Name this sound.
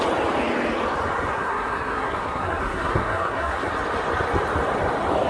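road traffic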